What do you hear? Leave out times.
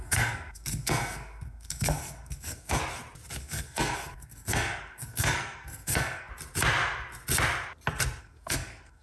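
Kitchen knife chopping vegetables on a wooden cutting board: an onion.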